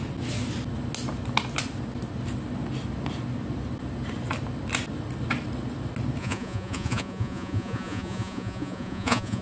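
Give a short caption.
Paper stickers handled with fine metal tweezers on a spiral journal page: scattered sharp clicks and taps, with light paper scratching, over a steady low hum.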